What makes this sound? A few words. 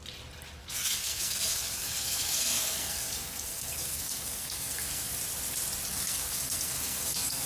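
shower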